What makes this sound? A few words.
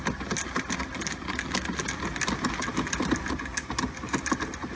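screwdriver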